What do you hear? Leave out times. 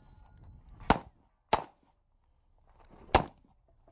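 Handgun shots in a practical pistol stage: about a dozen sharp reports fired singly and in quick pairs, with pauses between groups as the shooter moves between positions.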